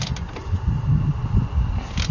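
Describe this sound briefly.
Spin-on oil filter being worked loose by a gloved hand on an ATV engine.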